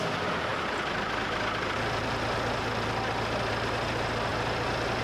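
Farmall tractor engine running just after being started, settling into a steady idle about two seconds in.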